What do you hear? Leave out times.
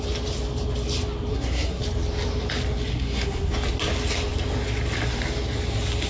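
Nitrile gloves being pulled onto the hands: soft rubbery rustling with scattered light clicks, over a faint steady hum.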